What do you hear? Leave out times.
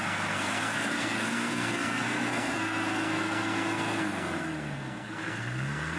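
Land Rover Defender engine revving up and down over and over: its pitch falls.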